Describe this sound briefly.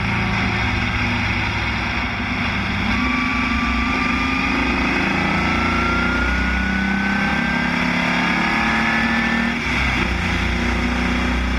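Formula Vee race car's air-cooled Volkswagen flat-four engine running hard at speed, heard onboard, its pitch climbing steadily.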